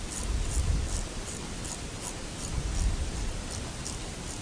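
Ratchet wrench clicking in a steady run of short ticks, about two to three a second, as a wheel bolt is run into a hydraulic floor jack. Low rumble of hands and metal parts being handled underneath.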